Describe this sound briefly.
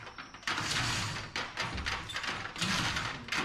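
Chain hoist's hand chain rattling in bursts as it is pulled to lift the Rover Mini's engine out of the engine bay.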